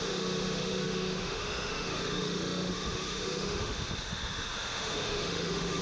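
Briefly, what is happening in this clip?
Motorcycle engine running while riding in traffic, a steady drone over a noisy rush of road sound.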